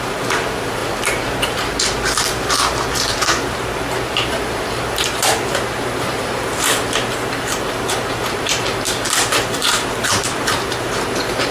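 Close-up eating sounds of fried croaker fish picked by hand: irregular crisp crunches, lip smacks and wet mouth clicks as small pieces are put in the mouth and fingers licked.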